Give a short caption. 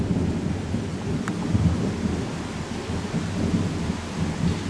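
Rolling thunder rumbling over steady rain during a thunderstorm, swelling and fading several times.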